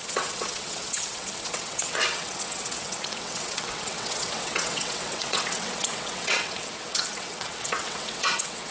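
Pork, kimchi and mushrooms sizzling on a round griddle pan, with frequent short clicks and scrapes of metal tongs turning the food against the pan.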